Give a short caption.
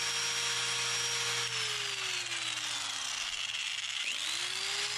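Handheld electric angle grinder running off a portable power station's AC outlet.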